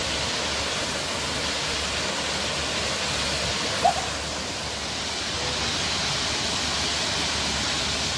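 Steady rushing of a waterfall pouring into a rock pool, with a single short high chirp about three and a half seconds in and low rumbles near the end.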